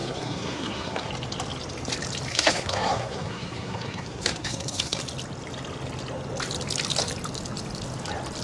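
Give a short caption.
Water running from a brass wall tap and splashing over hands being washed under it.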